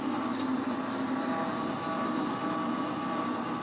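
Metal lathe running with a steady hum made up of a few even tones, while a turning tool takes a cut on the spinning metal workpiece.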